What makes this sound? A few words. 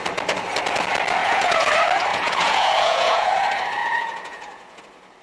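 tyres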